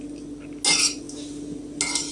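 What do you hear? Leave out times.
A metal spoon clinks sharply against a ceramic plate while scooping filling.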